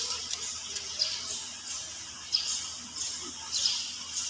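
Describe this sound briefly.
Small birds chirping over and over in short high calls, with a few light metal clinks from nuts and tools being worked on a torque converter housing.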